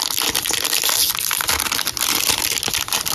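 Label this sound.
card pack wrapper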